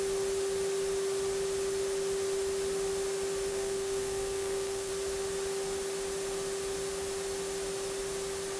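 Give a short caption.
A steady single tone near 400 Hz from a loudspeaker sealed inside a thin 22-gauge metal box lined with foam. The box walls are being driven in antiphase by magnet-and-coil exciters, fed from microphones inside the box, to cancel the tone.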